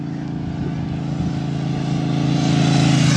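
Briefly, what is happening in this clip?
Highway traffic passing close to the microphone.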